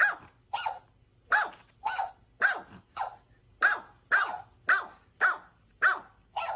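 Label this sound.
dog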